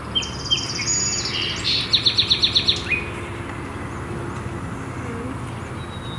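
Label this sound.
songbird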